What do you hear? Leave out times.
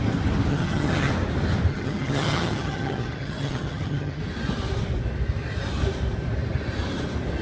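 Double-stack container train's well cars rolling past close by: a loud, steady rumble of steel wheels on rail, broken by repeated clacks as the trucks pass over rail joints.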